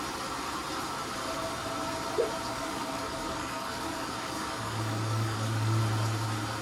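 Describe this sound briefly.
Bathtub tap turned on and running, water pouring into the tub as it fills: a steady rushing that starts at once.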